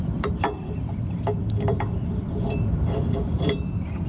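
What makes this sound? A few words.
metal clinks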